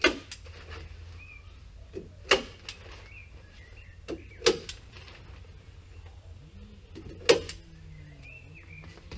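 Hand staple gun fixing a sheet of membrane to the timber porch framing: four sharp single snaps about two seconds apart, with a few lighter taps between them.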